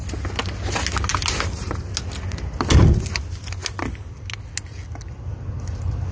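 Scattered small clicks and rattles with one loud thump about two and a half seconds in, over a low steady hum.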